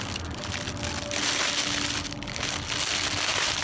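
Rustling and crinkling as a distressed baseball cap is handled and brought out, loudest about one and a half seconds in, with more rustling near the end.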